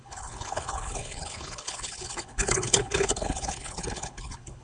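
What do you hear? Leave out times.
Acid brush wet with acetone scrubbing corrosion off a receiver's amplifier circuit board.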